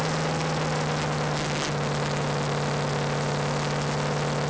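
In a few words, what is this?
car engine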